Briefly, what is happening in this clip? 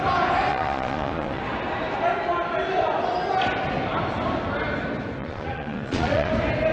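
Players' voices talking across a large gym hall, with a few rubber dodgeballs bouncing and thudding on the hard sports floor.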